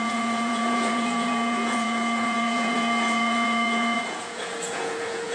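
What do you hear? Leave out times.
An ambient drone of steady held tones.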